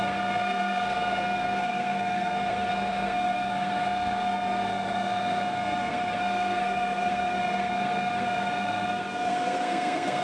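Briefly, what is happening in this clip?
Aircraft turbine engines droning steadily as heard inside the cabin, with a constant high whine over a low hum.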